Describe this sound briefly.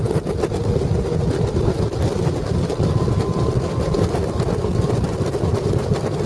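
Caterham Seven's 1.6-litre Ford Sigma four-cylinder engine running under load at track speed, heard from inside the open cockpit with wind rushing over the microphone.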